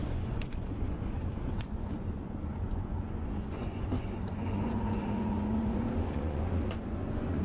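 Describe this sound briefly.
Engine and road noise heard from inside a moving vehicle: a steady low rumble.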